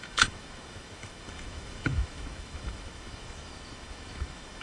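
A sharp click about half a second in, then a second click with a dull thud about two seconds in, over soft low thuds of steps on dry ground, and a few faint clicks near the end.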